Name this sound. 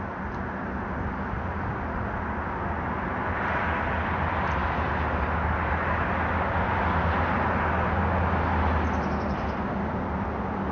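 vehicle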